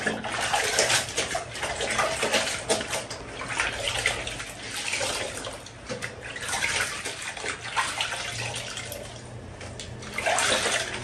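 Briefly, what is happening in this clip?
Clothes being washed by hand in a plastic basin of water: wet fabric sloshing, rubbing and splashing in irregular bursts.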